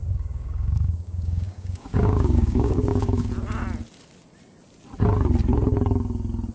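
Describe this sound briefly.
Adult male lion growling in long, deep, gruff bouts, again and again with short pauses between.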